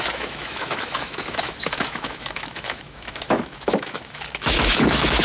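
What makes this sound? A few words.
assault rifle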